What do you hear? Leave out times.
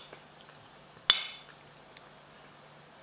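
Dishes or metal kitchenware knocked together.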